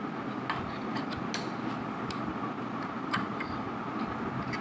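Hard plastic Lego pieces clicking and tapping about half a dozen times, at irregular moments, as the hinged transparent roof panel of a Lego space station module is lifted open. A steady hiss runs underneath.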